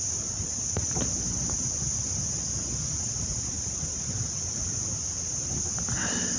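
A steady, high-pitched background whine or hiss with no pauses, and a single click about half a second in.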